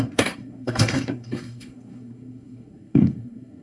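Sharp plastic clicks and knocks of handheld multimeters being handled and set down on a wooden desk: a cluster in the first second and a half and one more about three seconds in, over a faint steady low hum.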